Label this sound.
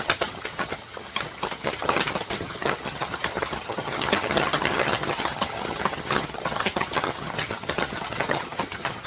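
rain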